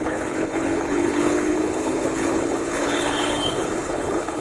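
Motorcycle engines running in a group ride, with wind and road noise; one engine's tone falls slowly in pitch over the first four seconds as it eases off. A brief high tone sounds about three seconds in.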